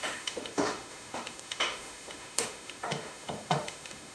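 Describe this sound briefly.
Hands handling a coiled rubber power-tool cord and bungee while adjusting a knot.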